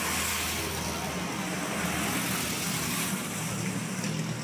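Engines of vintage pre-war open sports cars running as the cars pass slowly one after another, close by.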